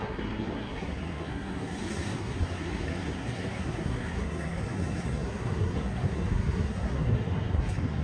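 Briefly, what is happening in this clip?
Passenger train running on the rails as it pulls away from a station, heard from inside the coach.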